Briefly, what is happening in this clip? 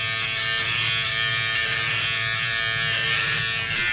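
Electric hair clippers buzzing steadily as they are run over the head, trimming hair.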